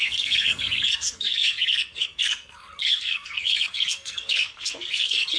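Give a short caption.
A flock of budgerigars chattering and chirping in a dense, continuous warble of many overlapping calls.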